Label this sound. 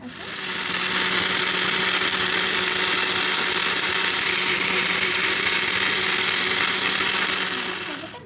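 blender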